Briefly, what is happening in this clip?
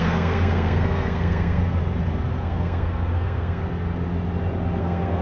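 An engine idling steadily with a low hum, broken by two sharp knocks.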